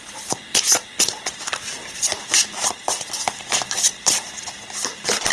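A deck of oracle cards being shuffled by hand: a run of quick, irregular light snaps and flicks as the cards slide against each other.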